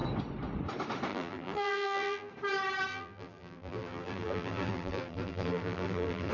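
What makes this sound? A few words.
subway train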